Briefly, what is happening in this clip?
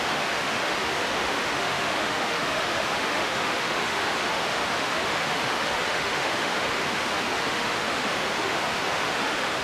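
Steady, even rushing outdoor noise, like wind on the microphone.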